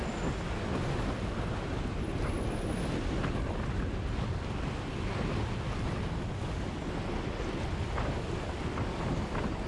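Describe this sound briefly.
Wind buffeting an action camera's microphone while riding along a wet city road, a steady low rumble, mixed with road and traffic noise.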